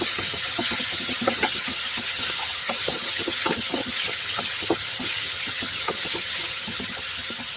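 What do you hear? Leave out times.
Chopped onions sizzling in oil in a coated kadhai, sautéed until golden brown, while a wooden spatula scrapes and pushes them around the pan in quick repeated strokes.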